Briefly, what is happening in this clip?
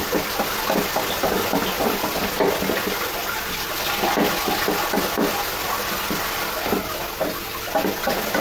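Onion-tomato masala sizzling in oil in a nonstick frying pan while being stirred with a wooden spatula, with frequent knocks and scrapes of the spatula against the pan. The masala is being sautéed until the raw smell of the spice powder cooks off.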